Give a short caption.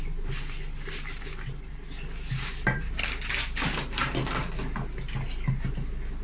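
Wooden spoon stirring gari into hot water in a pot to make eba: a fast, steady run of rubbing, scraping strokes against the pot.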